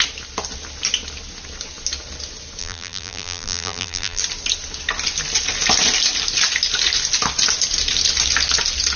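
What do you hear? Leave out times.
Torrijas, bread slices soaked in milk and egg, frying in hot oil in a pan: a steady sizzle with sharp crackles and pops.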